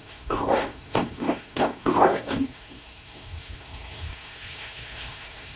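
A perforated metal ladle scraping and stirring onions in a metal kadai, about five rough strokes in the first two and a half seconds, followed by a faint steady sizzle of the onions frying in oil.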